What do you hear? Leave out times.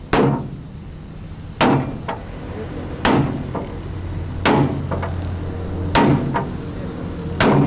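Sledgehammer blows on a hand-held rivet snap, hot-riveting a red-hot steel rivet into a truck chassis frame.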